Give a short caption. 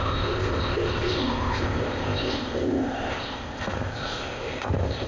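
Subway train running sound fading away with a faint falling whine, leaving pigeons cooing and small birds chirping, with two sharp clicks.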